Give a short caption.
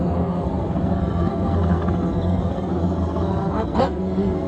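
Several winged 600cc micro sprint cars with motorcycle engines running together, their engine notes rising and falling as the drivers work the throttle.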